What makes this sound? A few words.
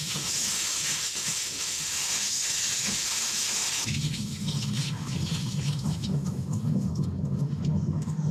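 water tap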